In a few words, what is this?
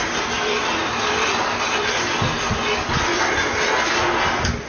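dental float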